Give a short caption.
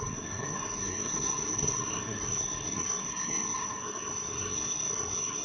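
Wheel squeal from a Rhaetian Railway Bernina line train, Allegra electric railcars with panoramic coaches, rounding a tight horseshoe curve.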